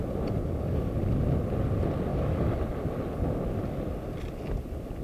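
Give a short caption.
Wind buffeting the microphone while riding a mountain bike: a steady low rumble that swells and eases, with a few faint clicks.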